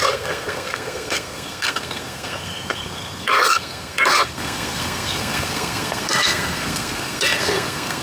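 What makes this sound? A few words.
stirring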